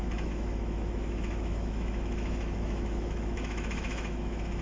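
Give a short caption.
Optare Solo diesel single-deck bus under way, heard from inside the passenger saloon.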